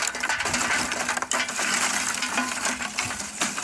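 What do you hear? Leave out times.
Lump charcoal poured from a metal bucket into a metal brazier, the pieces clinking and clattering against the metal and each other.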